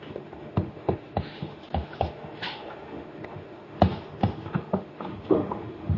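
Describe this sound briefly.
A cloth duster wiping a whiteboard, making faint, irregular rubbing and knocking sounds against the board.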